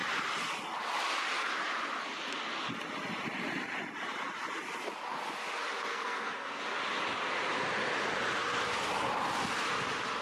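Road vehicles passing at speed: a rushing noise of tyres and engines that swells twice, once about half a second in and again near the middle. Wind buffets the microphone throughout.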